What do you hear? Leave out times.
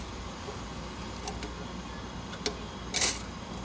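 Collapsible stainless-steel steamer basket clinking against a wok as it is set down and its perforated petals are shifted into place: a few sharp metal clinks.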